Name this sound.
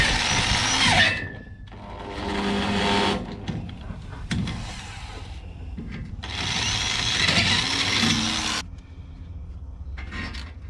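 electric drill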